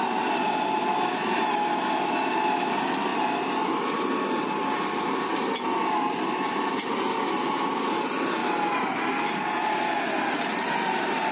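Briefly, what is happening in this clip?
Tractor engine running steadily under load while pulling a hydraulic reversible plough through hard, cloddy soil, with no change in speed.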